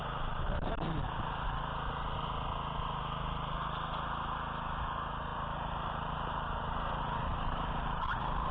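Small petrol engine of a walk-behind motor cultivator running steadily under load as its tines till the soil. A brief sharp knock near the end.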